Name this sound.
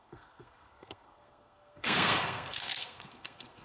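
shotgun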